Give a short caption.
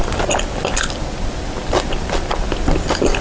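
Close-miked chewing and biting of a mouthful of food, with frequent short crunches and clicks throughout.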